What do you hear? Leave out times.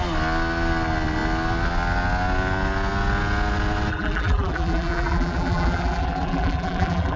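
Suzuki GSX-R150 motorcycle's single-cylinder engine at full throttle, accelerating hard from a standstill.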